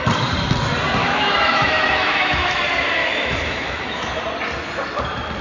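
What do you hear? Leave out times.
Volleyball being struck during a rally, a few sharp hits of hand and forearm on the ball.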